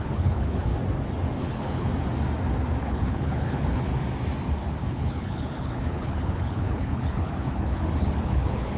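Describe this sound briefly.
Busy city road traffic.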